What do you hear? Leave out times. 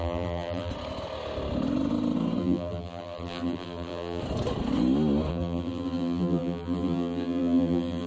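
Dirt bike engine being ridden over rough terrain, revving up and falling back over and over, with occasional knocks and clatter.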